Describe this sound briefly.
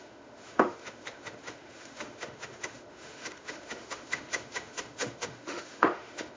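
Chef's knife chopping fresh chives and parsley on a plastic cutting board.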